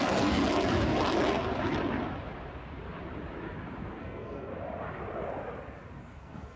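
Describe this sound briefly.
Eurofighter Typhoon's twin Eurojet EJ200 turbofans in afterburner.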